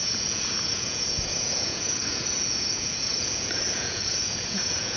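A steady, high-pitched chorus of crickets at night, with a couple of faint knocks.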